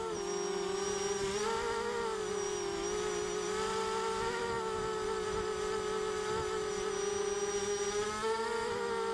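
Electric motors and propellers of an FPV racing quadcopter in flight, heard from its onboard camera: a loud, steady whine whose pitch wavers up and down with the throttle and rises a little near the end.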